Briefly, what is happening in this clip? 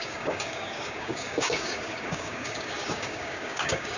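Frying in a wok: hot oil and egg sizzling.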